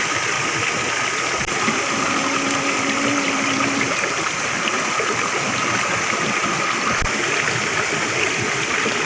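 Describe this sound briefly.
Shallow rocky stream flowing steadily, a constant rush of water over stones.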